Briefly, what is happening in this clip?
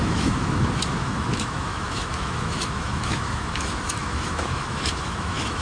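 Garden hoe scraping and chopping through loose, dry soil.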